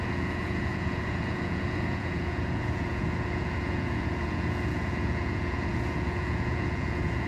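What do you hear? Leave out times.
Fire engine's engine running steadily with a low drone and several held whining tones.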